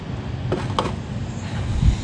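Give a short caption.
A landed crappie flopping on the stones of a rocky bank and being picked up by hand: a few scattered light knocks and clicks over a steady low hum.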